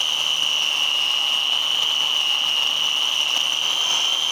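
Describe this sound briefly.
Electric angle grinder with a sanding disc running under load against the edge of a porcelain tile, smoothing a 45-degree bevel cut. It is a steady high motor whine.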